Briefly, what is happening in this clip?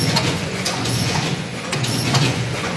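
Automatic auger powder-filling pouch packing machine running.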